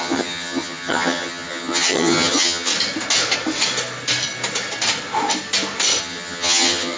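Metal clanks and rattles of a loaded barbell and plates in a squat rack during a heavy back squat, with a short grunt that falls in pitch about two seconds in.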